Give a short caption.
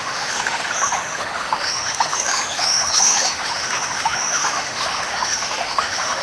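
Birds chirping.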